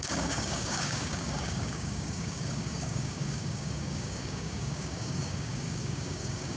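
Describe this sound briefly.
Water splashing in a muddy pond.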